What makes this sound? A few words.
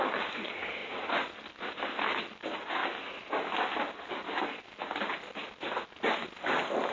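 footsteps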